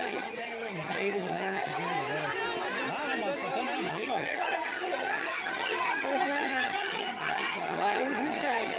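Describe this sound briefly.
Several people talking over one another: continuous overlapping chatter.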